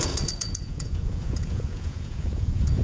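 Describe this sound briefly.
Wind buffeting the microphone as a steady low rumble, broken several times by bursts of small metallic clicks and clinks.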